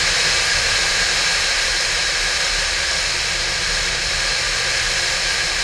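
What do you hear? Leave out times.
Wind and road rush from a Porsche 911 (996) driving at speed, with the car's flat-six engine faint underneath.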